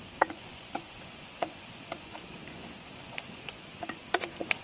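A whisk and spatula clicking and tapping against the bowl as batter is scraped and poured into a cast-iron pan: light, irregular taps about every half second, bunching into a quick run near the end.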